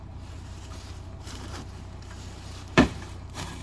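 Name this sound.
vehicle door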